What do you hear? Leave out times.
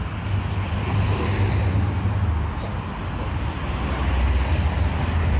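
Outdoor street ambience: steady traffic noise with wind rumbling on the microphone, swelling slightly a couple of times.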